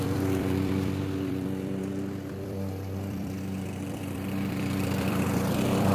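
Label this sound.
lawn mower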